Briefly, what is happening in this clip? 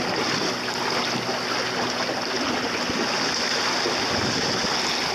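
Water rushing and splashing along the hull of a small sailing dinghy under way, with wind blowing on the microphone.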